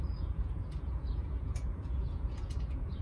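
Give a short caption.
Street-side outdoor ambience: a steady low rumble with frequent short, high ticks and chirps scattered through it.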